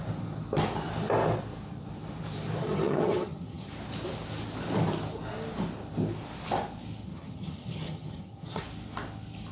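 Knocks and bumps of a wood-framed whiteboard being handled and set aside, a string of separate thumps with the loudest about a second in, followed by lighter knocks.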